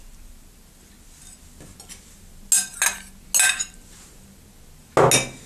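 A metal spoon clinks against glass bowls while meat is scraped out of a small glass bowl. There are three sharp clinks a little past two and a half seconds in, then two heavier glass knocks near the end.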